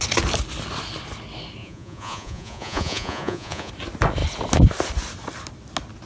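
Pages of a hardcover picture book being handled and turned: soft paper rustling and small taps, with one sharp knock just before the five-second mark.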